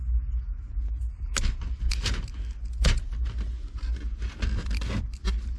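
Irregular clicks, taps and light metallic rattles of hands working wires and small tools while joining a wire to a ground wire under a truck's dashboard, over a steady low hum.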